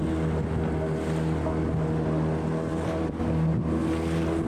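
8 HP Yamaha petrol outboard motor running steadily at cruising speed, with water rushing and splashing along the hull as the boat moves.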